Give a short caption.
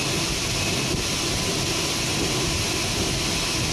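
PP melt-blown filter cartridge machine running, with its extruder at about 250 rpm: a steady, loud rushing noise with a low machine hum underneath.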